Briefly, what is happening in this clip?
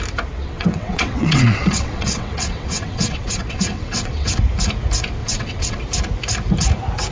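Ratchet and socket working on small bolts in a car's engine bay, with scattered sharp metallic clicks and taps.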